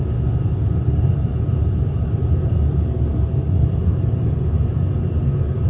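A steady low rumble with no sudden events.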